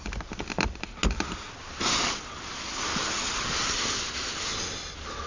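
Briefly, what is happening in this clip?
Rustling noise that rises and falls.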